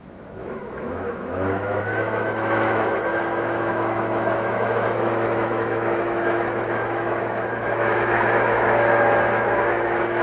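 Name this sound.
dog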